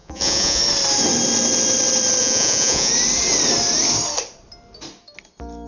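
Power drill running for about four seconds with a high whine, its pitch wavering shortly before it stops.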